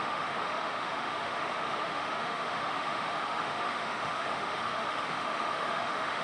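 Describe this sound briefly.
Courgette curry cooking down in a pan on a high gas flame, a steady hiss with a faint steady hum under it, as the water it released cooks off.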